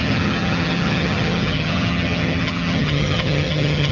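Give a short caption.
Cummins turbo-diesel in an old dually flatbed truck held at steady high revs while its wheels spin in deep mud, with a steady hiss alongside.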